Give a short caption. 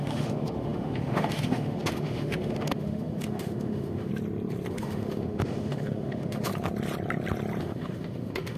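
Water sloshing and dripping around a small wooden outrigger boat while a fishing line or net is hauled in over the side, with scattered sharp knocks against the hull.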